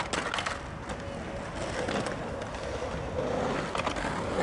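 Skateboard wheels rolling on concrete, the rolling growing louder toward the end, with sharp clacks of the board near the start and again about four seconds in.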